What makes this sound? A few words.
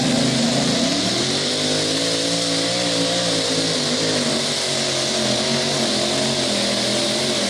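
tractor engine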